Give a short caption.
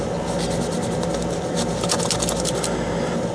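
Small sharp clicks and taps, irregular and scattered, as a laptop video card and its heat sink are handled and fitted back together by hand, over a steady low hum.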